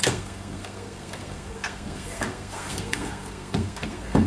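A handful of sharp plastic clicks and light knocks as a plastic part is pushed onto its clips at the top of an LG washing machine's drum opening, the clips snapping into place. The loudest click comes just after the start and another near the end.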